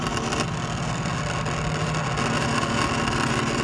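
Small DC fan motor on a solar energy trainer, running steadily on power from its solar cell: a continuous whir.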